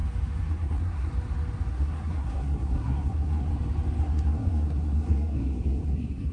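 A line of cars driving slowly past, their engines a steady low rumble, with one engine's note coming up about two and a half seconds in.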